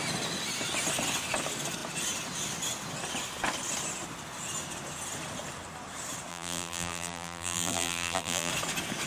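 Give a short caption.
Two radio-controlled monster trucks racing on a dirt track: the high-pitched whine of their electric motors and gearboxes, swelling and fading as they accelerate and slow, with a few short knocks.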